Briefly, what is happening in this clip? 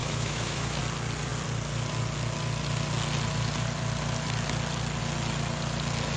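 Toro walk-behind string trimmer mower with a Briggs & Stratton engine running steadily while its spinning line cuts tall grass.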